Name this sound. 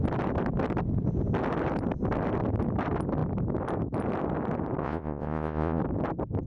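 wind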